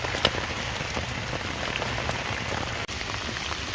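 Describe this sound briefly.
Steady rain falling, with a sharp crackle of the campfire now and then.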